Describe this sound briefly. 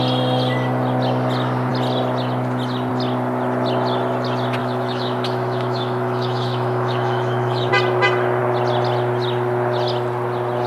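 A steady mechanical drone, a low hum with a stack of overtones that sags slightly in pitch over time, like a motor running. Short, faint high chirps keep sounding over it.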